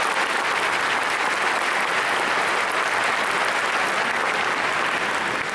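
Large crowd applauding, a dense steady clapping that dies away near the end.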